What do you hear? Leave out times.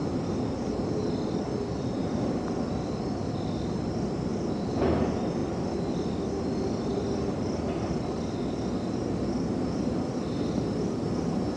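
Insects chirping in a steady, repeating pulse over a low, steady background rumble.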